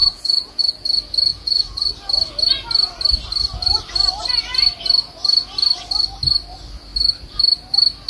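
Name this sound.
cricket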